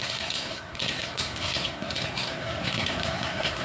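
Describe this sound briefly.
Stick-welding arc from a small IGBT inverter welder burning a 2 mm electrode: a few sharp cracks as the arc is struck.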